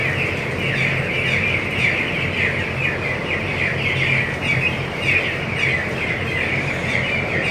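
A shed full of ten-day-old broiler chicks peeping all at once: a dense chorus of many overlapping short, falling chirps. Under it runs a steady low hum.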